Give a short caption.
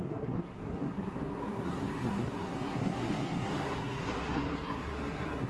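Fire trucks' diesel engines idling steadily in the firehouse bay, mixed with city street traffic noise, with wind buffeting the microphone.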